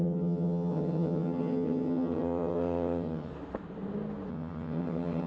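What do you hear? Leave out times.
Car engines accelerating past one after another.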